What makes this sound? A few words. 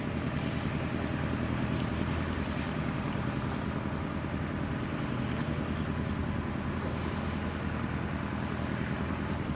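boat engine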